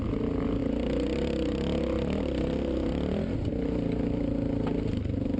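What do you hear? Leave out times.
Dirt bike engine under way.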